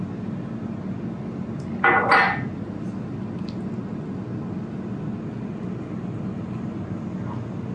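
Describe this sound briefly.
Wooden spoon stirring thick, wet waffle batter in a glass bowl, soft and squishy, over a steady low hum.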